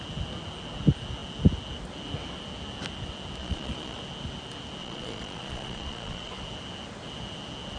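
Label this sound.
cricket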